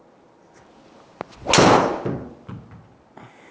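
A driver striking a golf ball: one sharp, loud crack about one and a half seconds in that fades away over about half a second, with a faint tick just before it.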